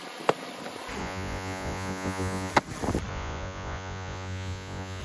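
Wind buffeting the microphone with a low rumble that thickens about half a second in, and two sharp clicks, about half a second and two and a half seconds in.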